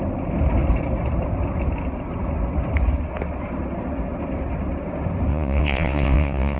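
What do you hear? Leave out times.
Steady low engine and road drone inside a moving car's cabin, with voices talking now and then.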